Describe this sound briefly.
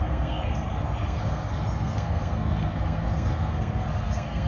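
Outdoor ambience: birds chirping in short bursts over a steady low rumble.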